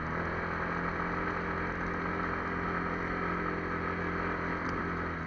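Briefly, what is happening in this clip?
Kymco MXU 300 ATV engine running steadily under way, with wind and road noise.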